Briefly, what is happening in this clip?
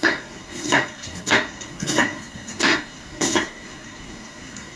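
Kitchen knife chopping vegetables on a thick round wooden board.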